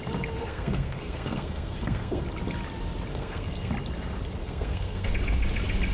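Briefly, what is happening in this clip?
Water trickling, with several plopping drips early on that thin out.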